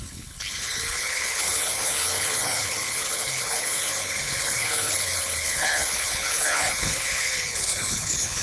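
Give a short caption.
Electric angle grinder cutting into a plastic car bumper, running with a steady high whine.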